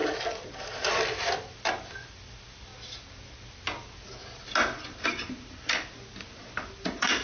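Battery packs scraping and rubbing as they are slid into an HV-100 robot's battery compartment, then a series of sharp metallic knocks and clicks as the metal battery box cover is closed and pressed down.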